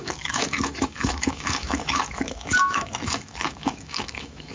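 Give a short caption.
Close-miked eating: crunchy bites into a crisp pan-grilled cheese rice cake (garaetteok) coil, with chewing between them.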